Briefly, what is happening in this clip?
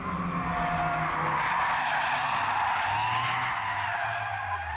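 Car engines revving through a corner.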